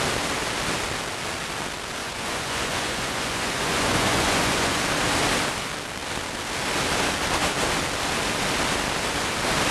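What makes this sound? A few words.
radio static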